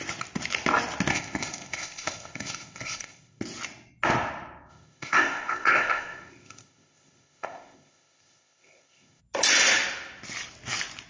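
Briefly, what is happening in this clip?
Slate pencils being broken by hand, their pieces cracking and clattering in a plastic tub, in several bursts of sharp cracks and knocks.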